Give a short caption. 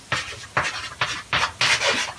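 Chalk writing on a blackboard: a quick, irregular run of short scratching strokes and taps as letters are formed.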